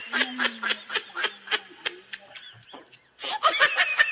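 High-pitched laughter in quick repeated bursts, about five a second, breaking off briefly a little after three seconds in and then starting again.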